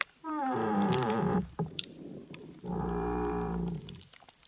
Lithuania, Utena, moaning tree and ants
contact microphones put into earth near the pine tree...